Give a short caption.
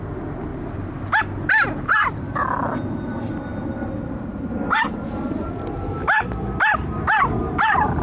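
Yorkshire terrier barking repeatedly at an apple on the ground: short, high-pitched yaps in quick runs of several.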